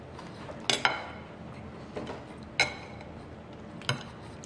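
Metal cutlery clinking against a plate: several sharp clinks with a short ring, the loudest about a second in and just before three seconds in.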